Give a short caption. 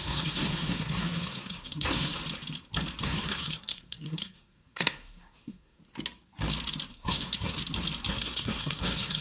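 Sewing machine stitching fabric in short runs with brief stops as the seam follows a curve. A few light clicks come first.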